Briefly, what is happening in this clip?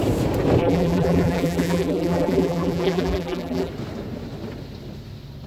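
High-pressure water spray from an OPW PDQ Tandem Surfline touchless car wash hitting the car's body and glass, heard from inside the cabin.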